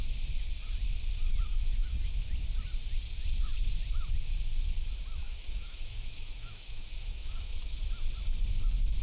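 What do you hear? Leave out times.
Outdoor pond-bank ambience: wind buffeting the microphone with an uneven low rumble, over a steady high-pitched hiss and many faint short chirps scattered throughout.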